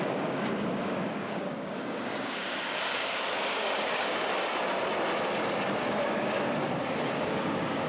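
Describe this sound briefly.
Jet engines of a nine-ship formation of BAE Hawk jets flying a display.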